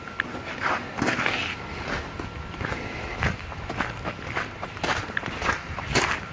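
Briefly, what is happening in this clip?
Footsteps of a person walking on concrete, a faint run of uneven steps and scuffs.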